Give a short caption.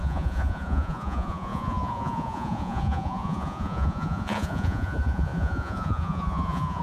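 Emergency vehicle siren in a slow wail.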